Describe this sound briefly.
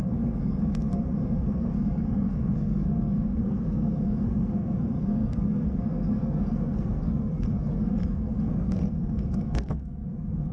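Continuous low rumble of wind and tyre noise from a mountain bike ridden over a rough, broken track, with a few sharp knocks from bumps.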